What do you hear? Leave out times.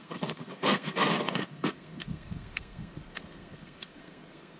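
Close handling noise at an ice-fishing hole.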